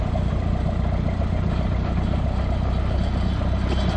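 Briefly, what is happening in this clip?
Minneapolis-Moline tractor's engine running steadily at road speed, heard from the driver's seat close behind the exhaust stack.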